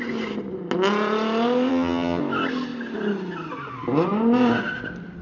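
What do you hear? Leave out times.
Nissan 350Z's V6 engine revving up and falling back several times as the car is driven hard.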